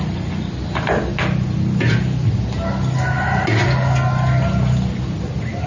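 Boiled mangrove clam shells clattering as they are scooped out of a pot and dropped into a plastic container: a few scattered sharp clicks and knocks, the loudest about three and a half seconds in.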